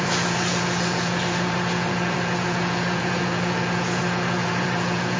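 Microwave oven running with a steady, even hum, heating the noodles.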